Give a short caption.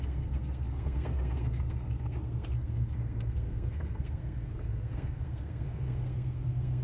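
Steady low drone of a heavy diesel truck's engine and road noise while driving; the engine note shifts a little a few times.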